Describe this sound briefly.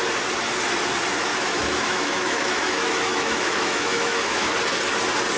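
Four robot vacuums, an iRobot Roomba i3+, a Roomba 690, a Shark Ion 750 and a Eufy G30, running at once in spot-clean mode, picking up rice from a tile floor. Their motors make a steady, even whir with a faint hum that comes and goes.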